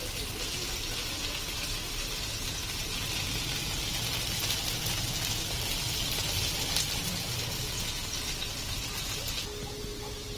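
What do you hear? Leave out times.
Strips of sweet potato frying in oil in a steel wok, a steady sizzle.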